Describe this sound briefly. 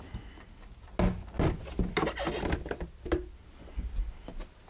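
Handling noises: a series of sharp knocks and dull thunks.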